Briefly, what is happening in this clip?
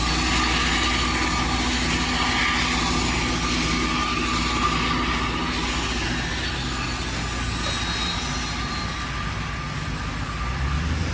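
Rail grinder train's engines running steadily as it approaches along the track.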